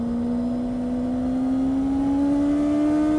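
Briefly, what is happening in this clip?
Honda CB650R's inline-four engine under way, recorded raw.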